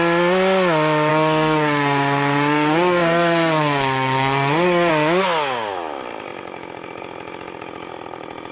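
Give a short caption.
Jonsered 2141 two-stroke chainsaw cutting through a log at full throttle, its engine pitch dipping and recovering as the chain bites into the wood.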